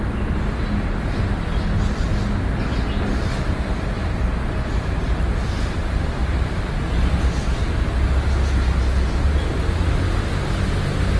中央公園, Xindian District - in the Park
In the park, Bird calls, Traffic SoundEngineering Noise
Zoom H4n+ Rode NT4
New Taipei City, Taiwan, 28 June 2012